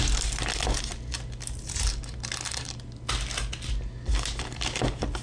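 Clear plastic bag crinkling and crackling as it is handled and pulled open, with sharp crackles at the very start and again just under a second in, and quieter rustling after.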